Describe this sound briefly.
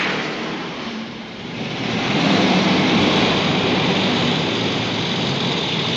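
Battle gunfire from rifles and machine guns.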